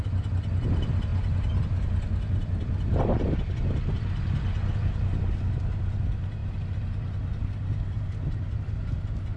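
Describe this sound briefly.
A vehicle engine running steadily.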